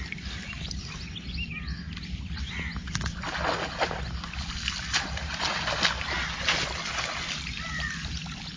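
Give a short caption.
Water splashing, pouring and dripping as a cast net loaded with mud is lifted and shaken out in shallow creek water.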